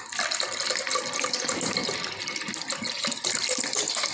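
Water pouring in a stream from a plastic bottle into a metal pot of thick yogurt and gram-flour batter, splashing steadily, with a few light clicks.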